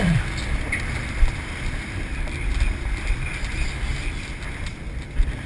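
57-foot Bertram sportfishing boat running under way: a steady engine rumble with the wake rushing and wind on the microphone. A short falling squeak comes near the start and a sharp knock about a second in.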